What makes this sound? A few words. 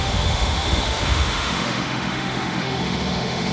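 mister engine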